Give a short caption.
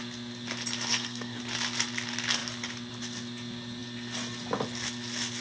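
Clear plastic packaging bags crinkling and rustling in irregular bursts as small parts are handled and unwrapped, over a steady low electrical hum.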